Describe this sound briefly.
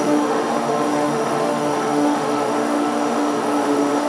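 A steady mechanical drone holding several fixed pitches, with three short, high chirps over it.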